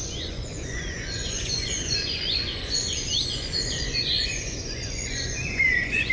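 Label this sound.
bird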